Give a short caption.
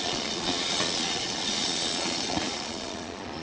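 A locomotive-hauled Mani 50 baggage car pulling out and rolling away over the station tracks.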